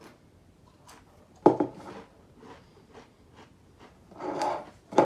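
Pringles potato crisps crunching as they are eaten, with light rubbing and scraping from handling the crisp can. Two sharp crunches stand out, about one and a half seconds in and near the end.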